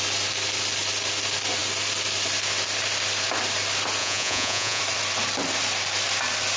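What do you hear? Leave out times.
Mushrooms, onion and carrots sizzling in butter and oil in a casserole pot.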